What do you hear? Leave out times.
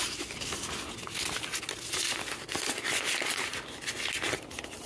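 Paper dollar bills and a clear plastic zip pouch in a ring binder rustling as cash is handled and slipped into the pouch, with irregular small clicks and rustles.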